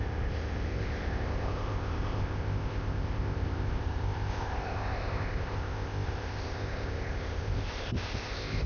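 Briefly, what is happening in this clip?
Car engine idling, heard from inside the cabin.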